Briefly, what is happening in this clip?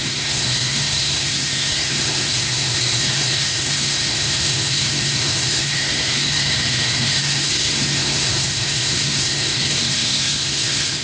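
Belt grinder running, its abrasive belt grinding the edge of a steel knife blank cut from an old saw blade.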